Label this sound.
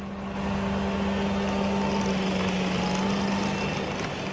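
loader engine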